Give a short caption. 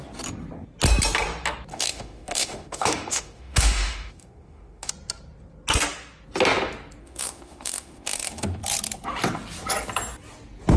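Hand tools at work on a motorcycle's front axle: a socket ratchet clicking and metal parts knocking at irregular intervals, with a few louder thunks.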